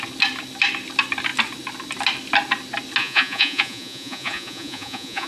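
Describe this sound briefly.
Silicone whisk beating an egg-and-milk custard mixture in a bowl.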